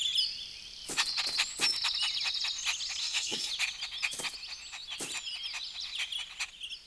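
Small birds chirping and twittering steadily in a garden ambience, with a scatter of sharp light taps at irregular moments.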